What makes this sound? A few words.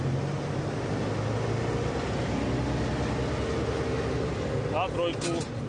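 truck engine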